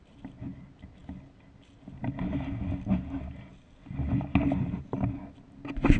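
Footsteps crunching through dry fallen leaves, mixed with handling noise as the barrel-mounted camera is swung up and back down, coming in irregular bursts. A cluster of sharp knocks near the end is the loudest part.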